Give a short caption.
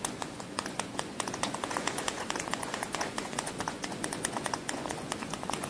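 Prairie dog licking and chewing at the tip of an oral medicine syringe.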